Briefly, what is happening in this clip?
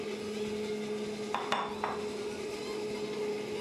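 Steady hum of a kitchen appliance motor at one constant pitch.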